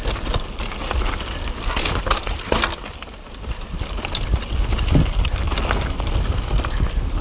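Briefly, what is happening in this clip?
Kona Process mountain bike descending a dirt singletrack at speed: a steady low rumble of wind on the microphone and tyres on the dirt, broken by frequent sharp knocks and rattles as the bike hits roots and bumps.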